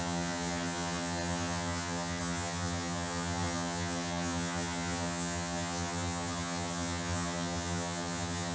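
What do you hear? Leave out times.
Heavy rain pouring down onto wet asphalt pavement, a steady even hiss of drops splashing.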